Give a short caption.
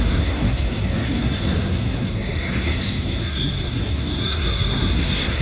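Double-stack intermodal well cars of a freight train rolling past: a steady rumble of steel wheels on rail, with a thin, high wheel squeal that comes and goes several times.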